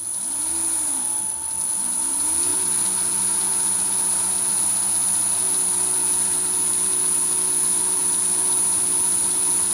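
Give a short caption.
Chinese mini lathe switched on with a click.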